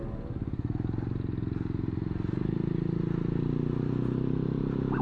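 Motor scooter engine running steadily at low speed: a close, even drone with a fast pulsing beat.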